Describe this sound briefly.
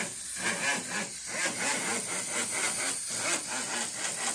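Small handheld power sander with an abrasive disc scrubbing old coating off the bare sheet-steel underside of a car trunk lid. It runs in a steady harsh rasp that eases off briefly several times as the disc is lifted and moved.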